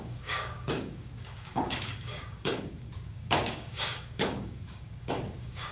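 Sneakered feet landing on a wooden floor while marching in place with high knees: a faint thud roughly every half second, slightly uneven, over a steady low hum.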